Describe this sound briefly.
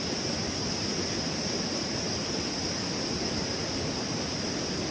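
River water flowing steadily, heard as an even rushing, under a continuous high-pitched insect drone.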